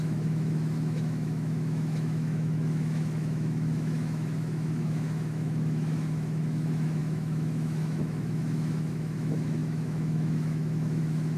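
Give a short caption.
Malibu wakesurf boat's inboard engine running at a steady low hum under load at surfing speed, over the churning rush of the wake behind the stern.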